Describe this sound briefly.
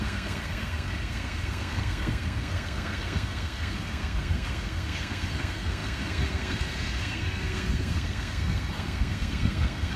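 Freight train of gondola cars rolling past: a steady low rumble of wheels on the rails.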